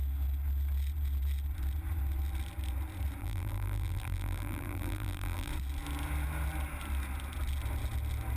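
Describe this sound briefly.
Citroën Saxo VTS's 1.6-litre 16-valve four-cylinder engine pulling hard, heard from inside the cabin over a heavy low road and cabin rumble; the engine pitch climbs in stretches and drops back several times as the car accelerates and changes gear.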